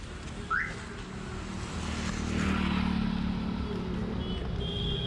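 Night street traffic: a car drives past close by, its engine and tyre noise swelling about halfway through and then easing off. A thin steady high tone comes in near the end.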